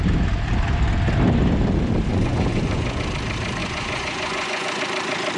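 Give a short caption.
Grey Ferguson tractor engine running steadily while pulling a plough, heavily buffeted by wind on the microphone for the first part.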